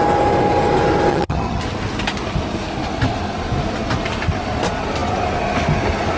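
Loud steady aircraft noise with a steady high whine, heard at an airliner's entry door. About a second in it cuts to a quieter steady cabin hum with a few light knocks.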